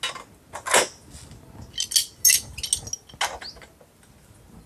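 Steel pipe wrenches clinking and clanking on a galvanised-iron pipe union as it is gripped and tightened. Several sharp metallic knocks, the loudest about a second in and a quick cluster around two to three seconds, dying away after about four seconds.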